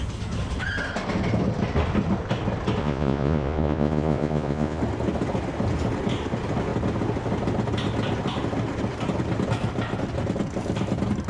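Preston & Barbieri roller coaster train climbing its chain lift hill and cresting the top, with a steady rapid clatter of the lift chain and wheels on the steel track.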